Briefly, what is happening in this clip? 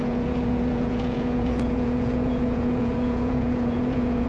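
Diesel engine of a double-decker bus running under way, heard inside from the back seats of the lower deck.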